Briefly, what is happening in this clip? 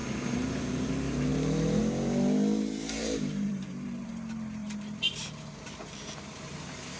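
A vehicle engine revving up.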